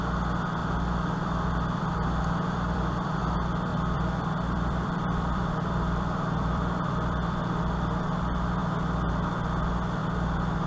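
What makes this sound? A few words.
machine hum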